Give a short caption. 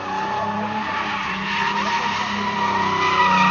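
Car engines revving and accelerating past, their pitch rising and falling in several surges.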